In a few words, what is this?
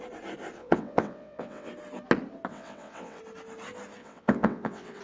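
chalk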